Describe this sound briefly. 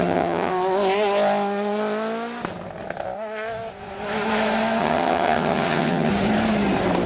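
Mini WRC rally car's turbocharged four-cylinder engine revving hard, its pitch climbing again and again as it accelerates and shifts up through the gears.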